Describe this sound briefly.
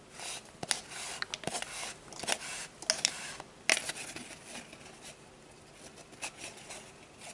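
Cord rubbing and scraping against itself and a cardboard tube as it is pulled through a Turk's head knot by hand.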